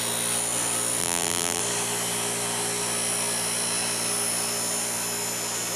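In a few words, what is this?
bench grinder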